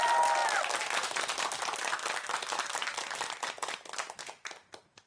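A small group clapping in a studio, with a brief cheer and laughter at the start; the clapping thins out and stops about four and a half seconds in.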